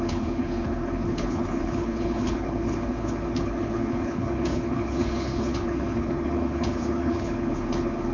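Steady hum of a Cosori 3.5-litre air fryer's fan and heater running while it preheats, with a few faint clicks as a pastry brush dabs milk onto the pastry.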